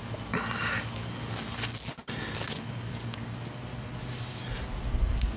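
Mostly quiet, with faint rustling and scuffing of handling. There is a short rasping sound about half a second in, the sound cuts out for an instant a little past two seconds, and a low rumble builds near the end.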